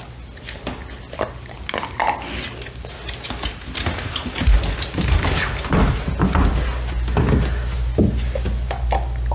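A dog gnawing and mouthing a Whimsies dental chew: faint, irregular crunches and clicks, busiest in the middle.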